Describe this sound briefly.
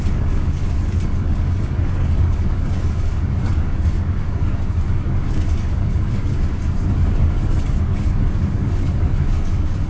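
Electric Stadtbahn tram-train running on open track: a steady low rumble of wheels and motors.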